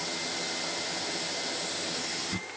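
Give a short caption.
Canister vacuum cleaner running with a steady high whine while socks and a T-shirt are sucked up its hose. Its loudness shifts as the fabric goes in.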